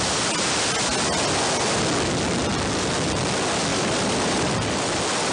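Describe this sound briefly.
Loud, steady wind rushing over the microphone of a camera riding on a motorcycle at speed, with motorcycle and road noise underneath.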